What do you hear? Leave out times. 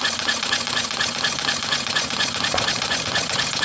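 Miniature model pumping steam engine running on compressed air, with a rapid, even clicking beat.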